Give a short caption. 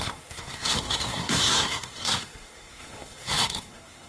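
Footsteps crunching in snow: a few irregular crunches.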